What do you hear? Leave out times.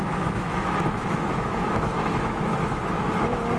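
Car engine and tyre and road noise heard from inside a car at highway speed.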